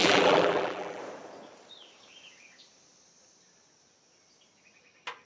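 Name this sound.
rifle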